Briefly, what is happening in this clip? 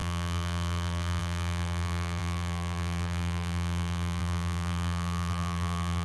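2017 Triumph Daytona 675's three-cylinder engine idling steadily through an aftermarket Arrow exhaust.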